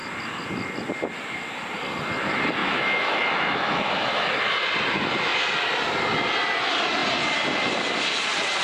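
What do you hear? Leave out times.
Airbus A320neo jet airliner on final approach with gear down, passing low directly overhead.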